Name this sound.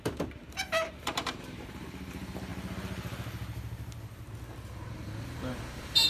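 vehicle engine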